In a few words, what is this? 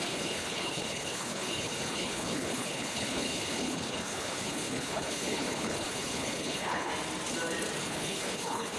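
train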